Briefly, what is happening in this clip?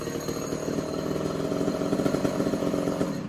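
Homelite Super XL "Big Red" two-stroke chainsaw running loudly.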